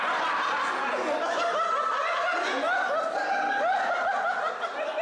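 Audience laughing: several people chuckling and laughing at once, in a loud, unbroken stretch.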